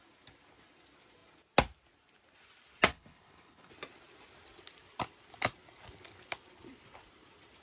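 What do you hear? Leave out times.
Cleaver and hatchet chopping through the bone of a raw buffalo head onto a wooden chopping stump: about six sharp chops at uneven intervals, with lighter knocks in between.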